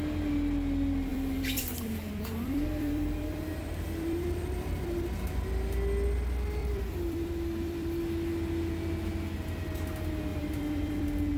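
Interior sound of a single-deck bus on the move: a steady low rumble with a drivetrain whine that dips and rises in pitch as the bus slows and picks up speed. A brief hiss comes about one and a half seconds in.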